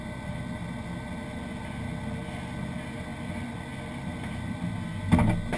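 Citroën Saxo VTS rally car's four-cylinder engine idling steadily, heard from inside the stripped cabin, with two sharp knocks in quick succession a little after five seconds in.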